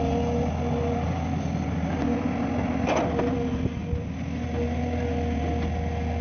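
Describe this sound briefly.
JCB crawler excavator's diesel engine running steadily as it digs and dumps earth, with a few sharp knocks scattered through.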